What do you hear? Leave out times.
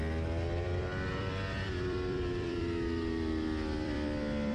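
Kawasaki Ninja 400's parallel-twin engine under way, its pitch climbing and dropping with throttle and gear changes.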